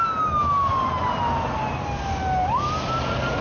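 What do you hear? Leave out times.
Sirens of a fire battalion chief's pickup and a Sutphen fire engine on a run.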